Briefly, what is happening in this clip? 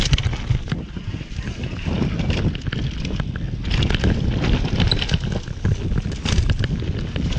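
Electric mountain bike descending a bumpy dirt downhill trail at speed: a steady rumble of tyres and wind buffeting the bar-mounted microphone, with frequent sharp knocks and clatters from the bike over bumps and jumps.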